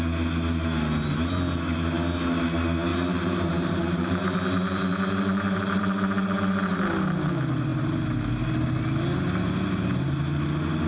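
TBS Discovery quadcopter's electric motors and propellers whining, heard from its onboard camera. The pitch holds steady, drops about seven and a half seconds in as the throttle comes off, climbs back, and dips again near the end. It is flying on a propeller the owner calls dodgy.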